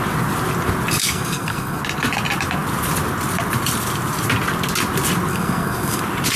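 Sticks and twigs clicking, knocking and cracking as branches are handled, in scattered irregular clicks with one sharp crack about a second in.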